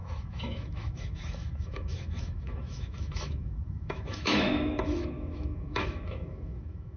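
Kitchen knife cutting raw lamb offal on a wooden cutting board: small taps and scrapes of the blade and meat moving on the board. About four seconds in comes a loud knock with a short ringing, and a smaller sharp knock a moment later, over a steady low rumble.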